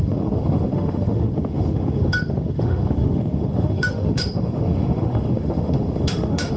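Hammer striking a metal punch held against the side ring of a new flour-mill (atta chakki) grinding stone, knocking the ring down: sharp, ringing metallic clinks, about seven or eight in small groups of two or three, over a steady low rumble.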